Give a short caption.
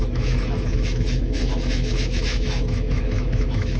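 Small paintbrush rubbing and dabbing acrylic paint onto a wooden canvas panel: faint scratchy strokes over a steady low hum.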